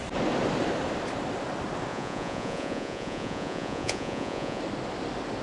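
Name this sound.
stream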